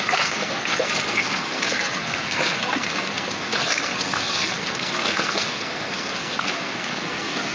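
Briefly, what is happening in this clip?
Trout splashing at the water surface as they fight over food: a steady, busy patter of many small irregular splashes over lapping water.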